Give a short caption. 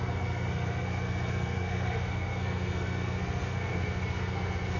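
Diesel locomotive of a stopped MARC commuter train idling, a steady, unchanging low drone.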